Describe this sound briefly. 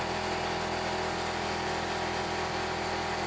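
800 W spindle of a CNC 3020 router at 20,000 rpm, its 4-flute end mill facing off round 6061 aluminium stock.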